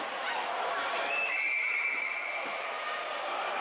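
A shrill whistle held for about a second and a half, stepping down slightly in pitch just after it starts, over the steady background chatter of an ice rink.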